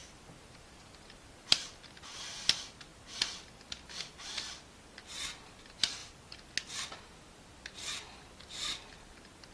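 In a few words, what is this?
toy electric motor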